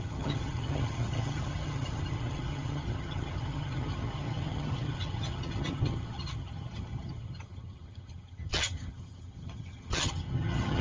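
Can-Am Defender side-by-side engine running steadily at low speed, then two suppressed shots about a second and a half apart from a .308 AR-10 fitted with a Rugged Razor suppressor. Right after the shots the engine revs up loudly as the vehicle accelerates.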